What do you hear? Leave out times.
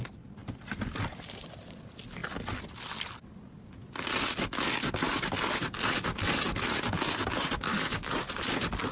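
Hands squeezing and kneading slime.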